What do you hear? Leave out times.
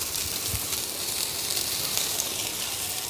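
Mackerel fillets sizzling skin-side down on a hot wire rack over a gas burner, the skin charring and crisping. The sizzle is faint and steady.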